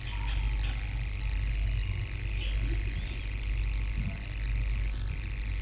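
Steady background hiss with a low hum underneath, and no distinct event.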